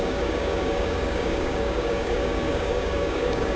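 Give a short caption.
Steady background hum and hiss, like a fan or air conditioner.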